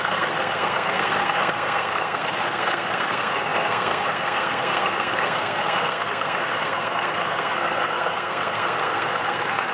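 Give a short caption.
Milling machine spindle running steadily at high speed while a small twist drill drills holes through a brass washer, with a steady high whine over a constant rushing noise.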